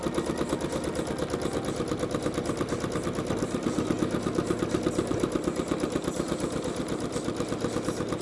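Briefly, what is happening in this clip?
Janome Skyline S9 sewing machine free-motion stitching with a spring-loaded darning foot: a rapid, even run of needle strokes, swelling a little louder a few times.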